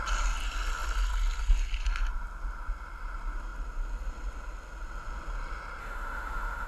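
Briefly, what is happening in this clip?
Abec 11 urethane longboard wheels rolling fast on asphalt, a steady hiss and hum, with wind rumbling on the board-mounted camera's microphone.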